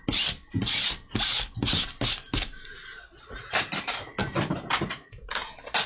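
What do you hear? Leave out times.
Hands handling a sealed cardboard hobby box of hockey cards and crinkling and tearing its plastic shrink wrap: a dense run of irregular sharp crackles and rustles.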